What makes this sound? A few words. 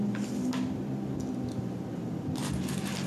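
paper pages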